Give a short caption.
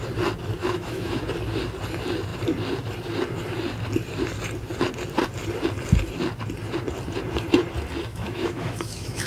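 A person chewing and crunching dry clay from small clay pots.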